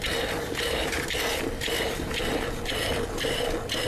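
A cow being milked by hand into a metal bucket: jets of milk squirting into the pail in a steady rhythm, about two squirts a second. A faint steady hum runs underneath.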